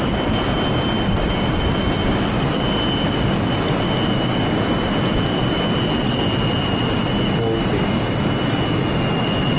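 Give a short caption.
Steady, even rush of surf breaking along a long beach.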